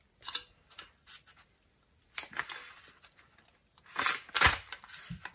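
Utility knife blade scraping and cutting around the plastic outer sheath of a coax cable in short scratchy strokes, loudest just after three and a half seconds in. A soft knock follows as the knife is set down on the table.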